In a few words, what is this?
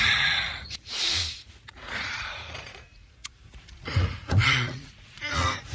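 breathing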